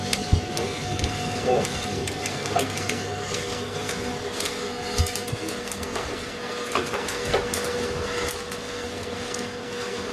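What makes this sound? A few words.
coffee roaster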